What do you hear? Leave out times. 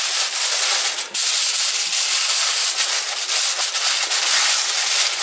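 Aluminium foil crinkling and rustling as it is folded and crimped by hand into a parcel.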